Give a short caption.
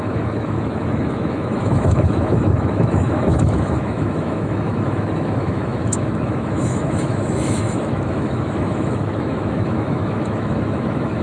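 Steady road noise heard from inside a vehicle's cab while cruising at highway speed, a low, even rumble.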